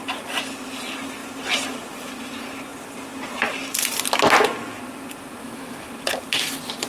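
Paper and card being handled on a cutting mat, with a liquid glue bottle being used and set down: light rustles and a few short clicks and taps, the loudest a cluster about four seconds in, over a faint steady hum.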